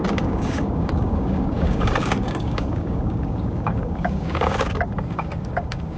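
Steady road and engine noise inside a moving car's cabin, with scattered small clicks and knocks as a plastic drink cup is handled and sipped from.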